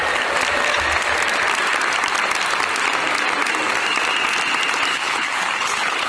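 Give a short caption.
A room full of wedding guests applauding.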